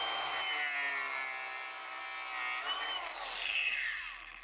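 Cordless power tool's motor whining steadily at speed while undoing the gearbox oil cooler line fittings. Its pitch dips and recovers about three seconds in, then it winds down near the end.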